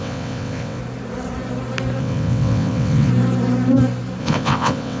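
Honeybees buzzing around an opened hive: a steady hum that swells a few seconds in. A few sharp clicks follow near the end.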